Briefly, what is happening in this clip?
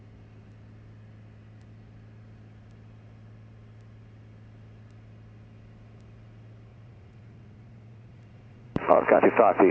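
Single-engine piston airplane's engine and propeller as a faint, steady low drone, heard through the cockpit headset/intercom audio.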